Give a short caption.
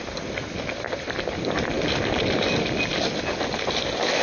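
Mountain bike moving over rocky, leaf-strewn trail.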